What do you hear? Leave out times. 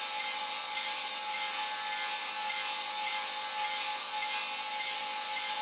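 Table saw blade cutting a square-shoulder tenon on a log that the Tenonizer TC 300 attachment turns and feeds against it. It is a steady machine tone over an even hiss of wood being cut, unbroken throughout.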